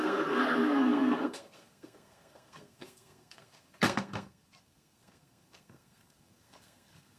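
Chainsaw running with a pulsing, revving drone that cuts off abruptly under one and a half seconds in. A single loud knock follows about three and a half seconds in, then only faint handling clicks.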